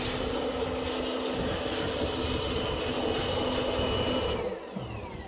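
Electric blower running steadily with a hum and whine while blowing dust off a graphics card, cut off about four and a half seconds in, after which it winds down with a falling whine.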